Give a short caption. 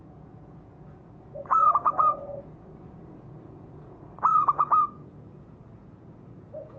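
Zebra dove (perkutut) cooing.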